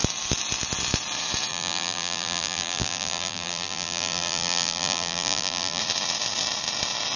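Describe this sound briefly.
MIG arc of a bore welding machine's rotating torch welding inside a steel bore.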